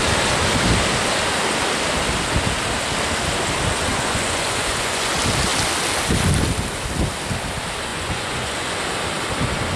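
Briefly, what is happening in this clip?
Small ocean waves breaking and washing through shallow surf, a steady rushing hiss, with wind buffeting the microphone in low rumbling gusts.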